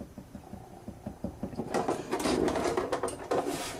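Light clicking and rattling of a partly dismantled Keurig K40 coffee maker's plastic housing and loose parts as it is handled and turned over. It starts about halfway through, after near silence.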